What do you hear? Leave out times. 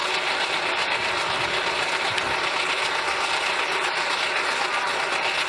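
Trotter one-ton road roller running and moving along, heard from the trailer it tows: a steady mechanical running with rattling.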